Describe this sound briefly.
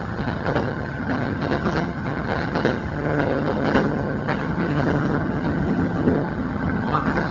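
Kintetsu electric train pulling away and picking up speed.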